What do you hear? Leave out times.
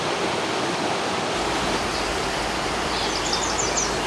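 Steady rushing of a rocky river's white-water rapids.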